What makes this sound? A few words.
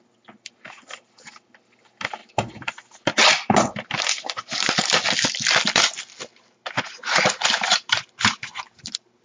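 wrapper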